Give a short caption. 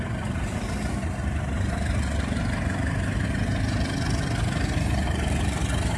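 Diesel locomotive hauling a passenger train, its engine running with a steady low rumble that grows louder as the train draws near.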